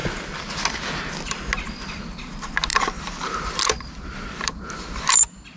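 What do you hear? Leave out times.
Scattered metallic clicks and rattles from a scoped hunting rifle being handled, its magazine and sling fittings knocking.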